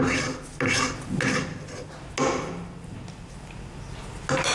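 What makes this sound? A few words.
mixing bowl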